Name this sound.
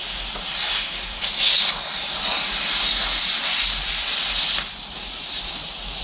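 inner tube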